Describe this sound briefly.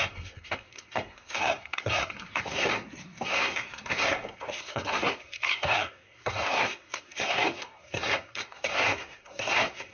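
Screwdriver working the screw terminals of an RCCB while wires are pushed in and the plastic breaker is handled: a run of irregular metal clicks, scrapes and rattles.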